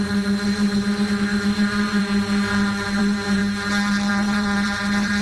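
DJI F450 quadcopter's electric motors and propellers droning steadily while hovering, picked up by a camera on the frame. The drone holds one steady pitch with many overtones and a faint high whine above it, and its loudness pulses rapidly.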